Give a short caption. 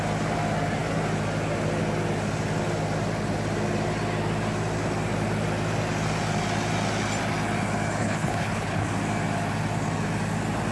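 Sonalika DI 35 tractor's diesel engine running steadily under heavy load while pulling a 17-disc harrow through the soil.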